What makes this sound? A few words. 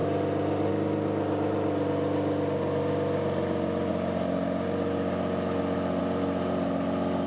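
car engine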